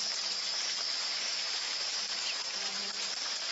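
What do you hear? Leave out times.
Rainforest ambience in the rain: a steady hiss of rain and drips under a continuous high-pitched drone of calling animals, with a few faint short low calls now and then.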